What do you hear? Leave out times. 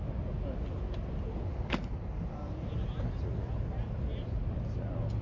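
Open-air ambience with a steady low rumble, and a few sharp clicks of plastic cassette tape cases being picked up and handled.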